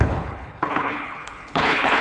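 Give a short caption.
Percussion accompaniment for dance practice.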